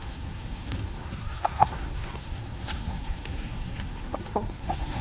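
A hen clucking in short low notes, a couple about one and a half seconds in and a quick run of them near the end, over a steady low rumble.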